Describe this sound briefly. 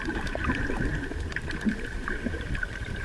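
Underwater ambience heard through a GoPro 3 in its waterproof housing: a steady, muffled wash of moving water with a low rumble, and many faint scattered clicks and crackles.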